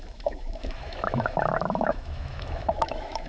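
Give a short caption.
Water sloshing and splashing in irregular bursts over a low rumble.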